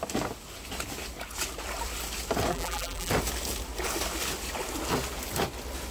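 Wash water sloshing and splashing in a metal drum as hands of green bananas are lifted out and set down dripping in a plastic crate, with irregular splashes and knocks, the sharpest a little past halfway through.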